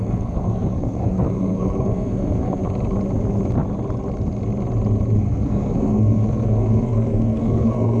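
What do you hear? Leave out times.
Bicycle rolling along pavement, a steady low rumble with a faint hum that slowly rises in pitch, picked up through a handlebar-mounted camera.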